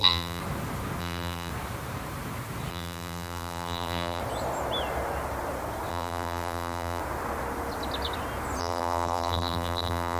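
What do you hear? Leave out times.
Wild birds singing and calling.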